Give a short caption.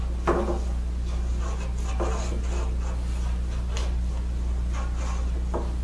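Foam brush rubbing wood glue onto baltic birch plywood strips, with irregular light taps and knocks as the wooden strips are handled, over a steady low hum.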